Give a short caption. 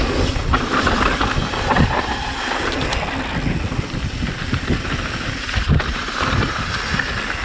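Mountain bike ridden down a dirt trail: tyres rumbling over the ground, with the bike rattling and knocking over bumps throughout.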